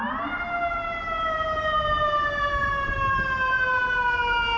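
Fire truck siren in one long wail: it rises sharply in pitch as it starts, then slides slowly downward, over a low rumble of traffic.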